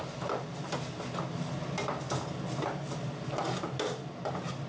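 Metal ladle stirring beef and curry paste in a metal pot, scraping and clinking against the pot's side about ten times, over a steady low hum.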